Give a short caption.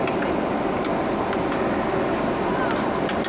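Steady hum of a car idling, heard from inside its cabin.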